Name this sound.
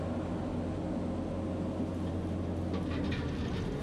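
skid steer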